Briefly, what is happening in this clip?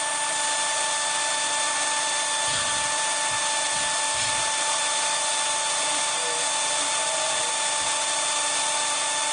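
Blower drawing wood gas through a gasifier and wet scrubber, running with a steady whine over a rush of air as the gas vents from the outlet pipe.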